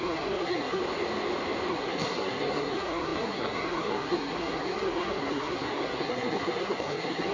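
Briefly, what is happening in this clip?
JNR Class DD51 diesel-hydraulic locomotive, with twin V12 diesel engines, idling steadily close by during coupling.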